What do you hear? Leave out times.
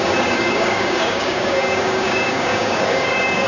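Steady running noise of candy-making line machinery, its motors and fans giving an even hiss with a few constant high-pitched whines that do not change.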